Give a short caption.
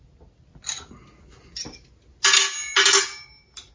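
Scattered metallic clicks and clinks from the steel parts of a Harbor Freight bead roller as the handle on its bearing-block bolt is turned and the upper shaft is moved.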